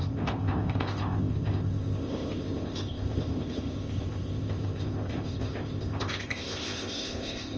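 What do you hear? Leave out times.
Tracked excavator at work: its diesel engine runs steadily with a faint high hydraulic whine that slowly rises and falls, while its boom swings.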